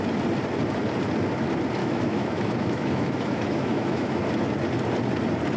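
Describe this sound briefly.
Heavy rain falling on a corrugated zinc roof: a steady, dense patter of drops on the metal sheets, with no thunder.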